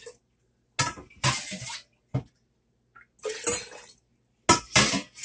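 Fermenting apple cider vinegar being scooped with stainless steel measuring cups and poured into a glass jar. It comes in several short splashes and clinks of metal cups against a stainless bowl, with a sharp click about two seconds in.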